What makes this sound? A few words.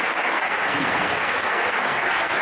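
applause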